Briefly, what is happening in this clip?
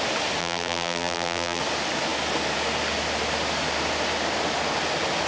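Steady rush of heavy rain and muddy runoff water pouring off a rock cutting onto a flooded motorway.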